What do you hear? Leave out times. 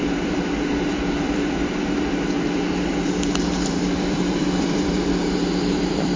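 Steady rushing cabin noise of a Boeing 737's jet engines and airflow, heard from a seat over the wing on approach, with a steady hum.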